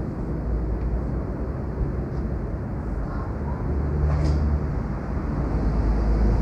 Soundscapes > Urban
081 SANTACLARA TUNNEL TRAFFIC CLAPS 1
claps, tunnel